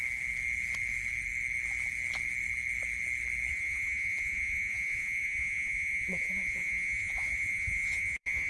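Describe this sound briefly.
A continuous high-pitched chorus of night-calling animals holding one steady pitch, with a few faint short splashes of hands working in shallow muddy water.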